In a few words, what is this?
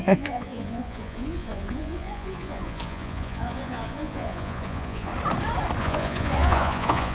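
voices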